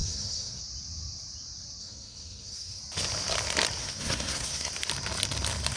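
Newspaper and banana leaf crinkling and rustling as a food parcel is folded by hand, starting about two and a half seconds in as a dense run of small crackles. Under it runs a steady high-pitched drone.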